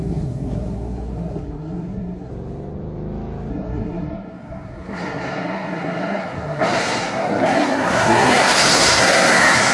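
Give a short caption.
A 2015 Ford Mustang GT's 5.0-litre V8 exhaust, first running low and steady.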